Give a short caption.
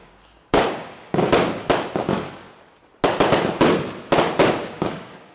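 A consumer fireworks battery (cake) firing shot after shot.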